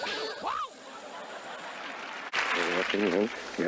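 Water from a lawn sprinkler hissing as the spray reaches a cat, with a short rising sound near the start. About two and a half seconds in it cuts to louder outdoor home-video sound with a person's voice.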